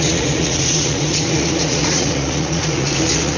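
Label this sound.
engine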